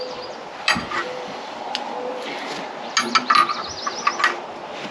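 Hand wrench clicking and clinking on steel hydraulic fittings as the auxiliary line couplers are tightened. A sharp click comes about a second in, then a quick run of clicks around three seconds in and one more near the end, with birds chirping faintly.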